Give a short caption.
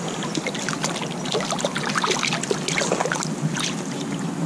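Water splashing and sloshing as a hooked trout is played in and landed, with scattered small clicks and knocks over a steady hiss of flowing water.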